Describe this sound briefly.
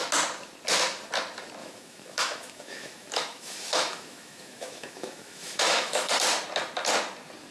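Plastic screen bezel of a Dell Latitude E6540 laptop being pried off by hand, its retaining clips snapping loose in a string of sharp, irregularly spaced clicks, about fifteen in all.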